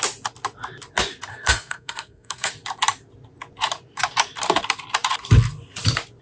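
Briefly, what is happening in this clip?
Plastic Lego bricks clicking and rattling in quick, irregular clicks as they are handled and pressed together on a desktop.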